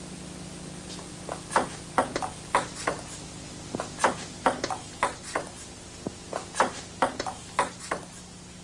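Table tennis ball ticking off bats and the table in a quick rally: about twenty sharp clicks starting about a second in, stopping about seven and a half seconds in, with one last tick a second later. A steady hiss runs underneath.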